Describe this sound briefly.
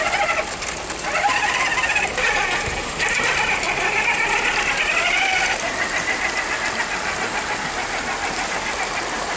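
RC rock bouncer's brushless motor (Hobbywing AXE540 2300kv) and drivetrain whining, rising and falling in pitch as the throttle is worked.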